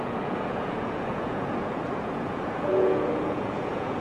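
NJ Transit GP40PH-2B diesel locomotive running with a steady rumble. About three seconds in it gives one short horn blast, a chord of several tones lasting under a second.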